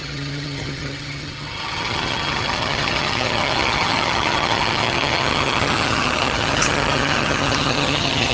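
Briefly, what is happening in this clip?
Military wrecker's diesel engine running under load while towing a crane.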